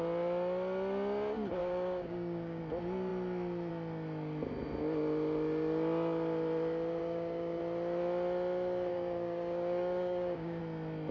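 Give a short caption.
Exhaust of a Triumph Street Triple 675's inline-three engine through an aftermarket Roads Italia silencer with its dB killer in. The engine note falls steadily as the bike slows.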